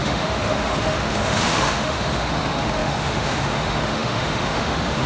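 Fast-flowing river rushing steadily over a rocky bed, with a brief louder swell of rushing about one and a half seconds in.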